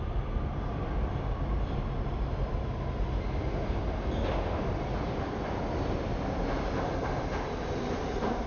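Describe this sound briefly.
New York City subway train pulling into an underground station: a steady rumble of steel wheels on the rails.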